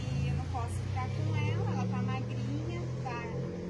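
A steady low engine hum, typical of a motor vehicle idling, under a woman's talking.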